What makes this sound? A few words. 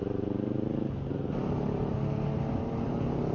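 motorcycle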